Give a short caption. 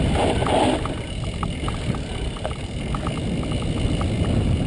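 Wind buffeting the microphone of a camera riding a mountain bike down a dirt forest trail, with the rattle and knocks of the bike over the ground.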